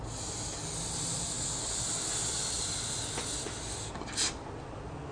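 Long draw on two Cake disposable vape pens at once: a steady, high hiss of air pulled through the mouthpieces for about four seconds, then a short sharp breath just before the end.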